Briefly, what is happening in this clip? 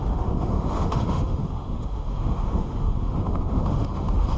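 A Trek Session 9.9 downhill mountain bike ridden fast over rough, rocky trail, with wind buffeting the camera microphone. The frame and chain rattle and clatter constantly over the rocks.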